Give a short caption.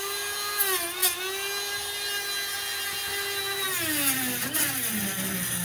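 Dremel rotary tool with a cut-off wheel cutting into a rusted, seized forward-reverse shifter: the motor's whine sags and climbs in pitch again and again as the wheel bites into the metal and frees.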